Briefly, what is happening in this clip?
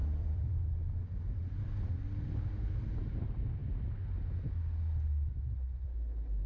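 An off-road 4x4's engine pulling along a snowy track, its pitch rising and falling with the throttle over a low rumble.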